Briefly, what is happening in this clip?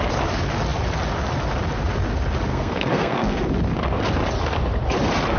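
Concrete cooling towers collapsing in a controlled explosive demolition: a continuous deep rumble of falling concrete just after the blast.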